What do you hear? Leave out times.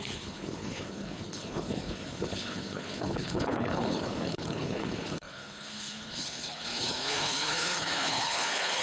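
Small-displacement dirt bikes (mini motos and 65cc motocross bikes) racing past, engines revving, with the pitch rising and falling as the riders work the throttle.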